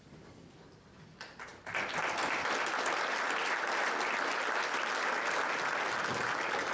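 Audience applauding. A few scattered claps start about one and a half seconds in, and steady, dense applause follows from about two seconds in.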